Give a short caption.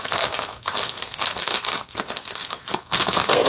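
Snack packets crinkling as they are handled and pulled at.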